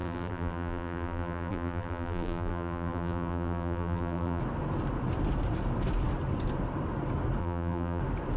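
Steady road and engine noise of a car driving, heard from inside the cabin through a dash cam's microphone. The noise swells a little now and then.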